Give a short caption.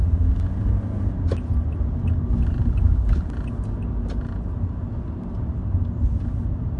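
Car interior noise while driving: low engine and tyre rumble from the moving car.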